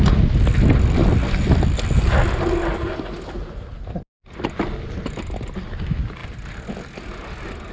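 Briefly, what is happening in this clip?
Mountain bike riding a dirt singletrack: rumbling tyre and trail noise with rattles and clicks from the bike, over wind buffeting the microphone.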